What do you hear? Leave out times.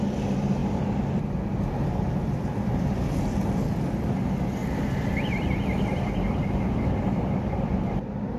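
Steady engine hum and road noise of a vehicle driving, heard from on board.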